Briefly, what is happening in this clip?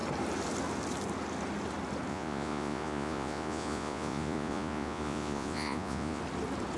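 Steady low drone of the Great Lakes bulk freighter Hon. James L. Oberstar passing close by, with water washing along its hull and wind on the microphone.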